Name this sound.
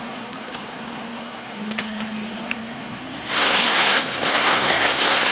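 rustling brush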